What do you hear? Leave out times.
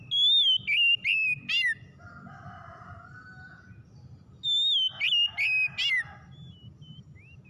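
Oriental magpie-robin singing: six loud whistled phrases, each falling in pitch and ending in a few quick notes, with softer chattering between them.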